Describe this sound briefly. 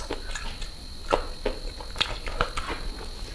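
Close-miked eating sounds: irregular wet clicks and smacks of chewing, and of fingers kneading rice and curry on a plate.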